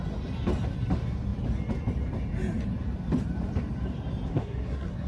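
Kalka–Shimla narrow-gauge toy train running along the track: a steady low rumble with irregular clicks and knocks from the wheels, and one louder knock a little past halfway.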